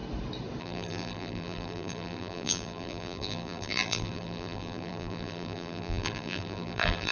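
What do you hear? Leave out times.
A metal knife or spatula clinking and scraping against small dishes as steamed rice cakes are loosened and lifted out.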